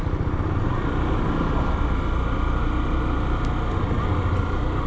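Motorcycle engine running steadily at low cruising speed, with wind noise over the rider's microphone.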